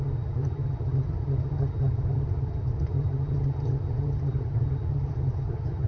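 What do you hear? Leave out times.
Airbus A321neo cabin noise in flight: a steady deep rumble of engines and airflow heard at a window seat.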